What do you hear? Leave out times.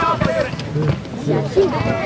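Several voices shouting and calling out at once, overlapping.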